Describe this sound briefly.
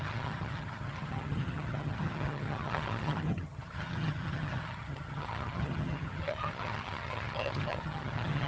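Wind buffeting a camcorder microphone in irregular low gusts, with faint indistinct voices in the background.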